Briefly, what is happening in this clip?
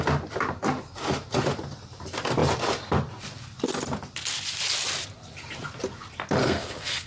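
Irregular knocks, clicks and short scrapes of a small two-stroke sprayer engine being set onto a backpack sprayer's plastic frame and its mounting bolts turned in by hand. The engine is not running.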